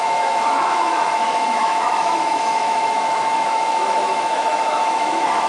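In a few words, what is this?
train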